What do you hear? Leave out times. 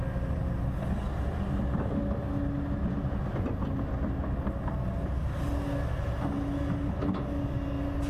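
Kobelco hydraulic excavator's diesel engine running under load as it digs and swings soil.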